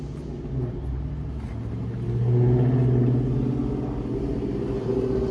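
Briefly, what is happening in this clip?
A car engine running steadily.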